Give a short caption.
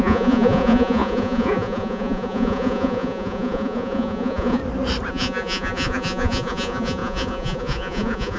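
Steady buzzing hum of many honeybees flying around a freshly hived colony, agitated after being disturbed.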